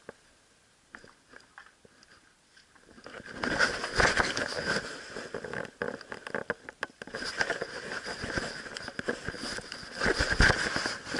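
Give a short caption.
Rubbing, scraping and knocking of an action camera strapped to a moving dog, jostled with each step.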